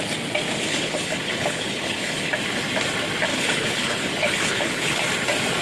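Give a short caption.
Water buffalo grazing, tearing and chewing grass in short, crisp crackles that come at uneven intervals, over a steady hiss.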